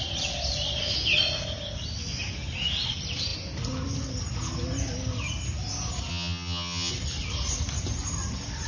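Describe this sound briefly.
Birds calling.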